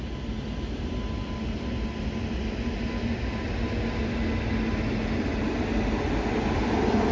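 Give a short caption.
An electric-hauled Indian Railways express, ICF coaches, passing close at speed.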